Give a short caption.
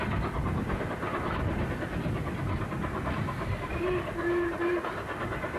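LMS Ivatt 2MT 2-6-2 tank engine No. 41312 working a short freight train away into the distance.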